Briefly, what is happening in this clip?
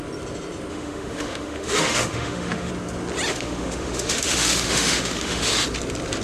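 Steady engine and road rumble of a car heard from inside the cabin.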